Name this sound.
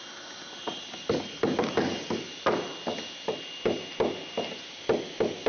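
hammer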